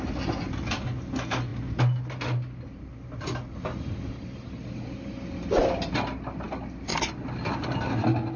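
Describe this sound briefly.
JCB 205 tracked excavator's diesel engine running steadily as its bucket digs a trench in stony ground, the bucket knocking and scraping on stones several times.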